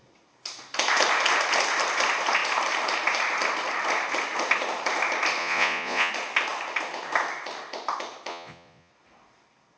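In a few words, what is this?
applause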